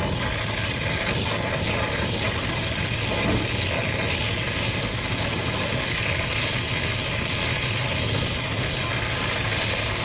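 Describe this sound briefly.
Brazing torch flame burning steadily with a rushing noise as it heats a copper capillary-tube joint at the filter drier.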